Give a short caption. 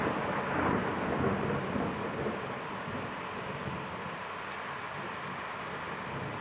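Thunderclap over steady rain.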